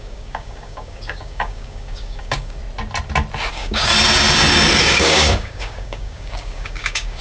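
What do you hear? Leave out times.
Cordless drill driving a screw into pallet wood.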